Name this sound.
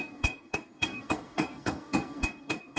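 hammer on anvil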